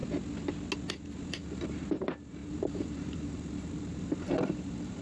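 Small metal clicks and clinks as handbrake shoe parts (adjuster, pins and springs) are handled and fitted onto the brake shoe by hand, about eight sharp ticks scattered through, the loudest a little after two seconds, over a steady low hum.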